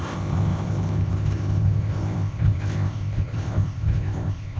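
Engine running on a display stand, its speed rising and falling over and over, a little more than once a second, with a whine that rises and falls along with it. The sound cuts in abruptly just after the start.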